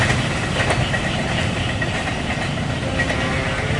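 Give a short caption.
Diesel-electric locomotive passing at speed at the head of a long passenger train.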